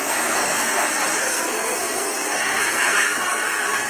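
Pet grooming blow dryer blowing air in a steady, even rush.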